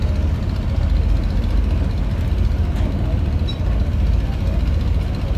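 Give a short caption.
Steady low rumble of an engine idling.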